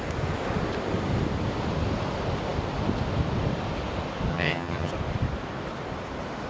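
Wind buffeting the microphone over a steady rush of surf and moving water.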